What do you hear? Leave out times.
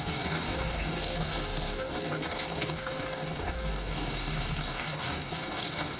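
Water running steadily from a tap.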